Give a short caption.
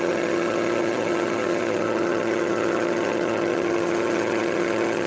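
Metal lathe taking a 30-thousandths-deep interrupted cut with an insert tool across the corners of a square hardened-steel block, running steadily from the moment the cut begins.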